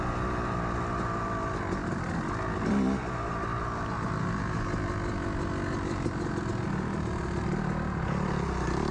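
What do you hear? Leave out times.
Yamaha YZ250 two-stroke dirt bike engine being ridden hard, its pitch rising and falling again and again as the throttle opens and closes through the gears, over a steady rushing noise.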